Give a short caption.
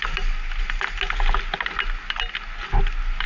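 Tall grass rustling and brushing against the microphone.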